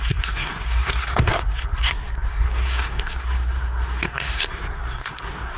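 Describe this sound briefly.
Hand tools, a pull saw and a small hatchet, being handled and laid down on a needle-covered forest floor: scattered light knocks and clicks.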